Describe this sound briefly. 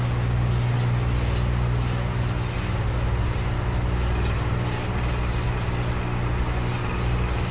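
Aquarium air pump humming steadily, with a faint hiss from the bubble curtain rising through the water.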